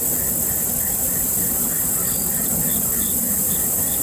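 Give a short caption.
Insect chorus.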